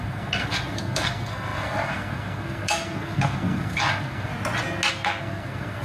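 A spatula clicking and knocking against a frying pan while stirring a creamy sauce, in a dozen or so irregular taps, over a steady low hum.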